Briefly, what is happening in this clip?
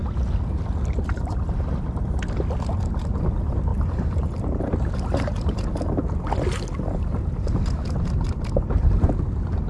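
Steady low rumble of wind and water around a small inflatable boat.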